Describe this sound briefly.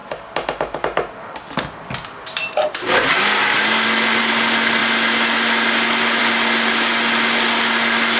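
A few sharp clicks and taps.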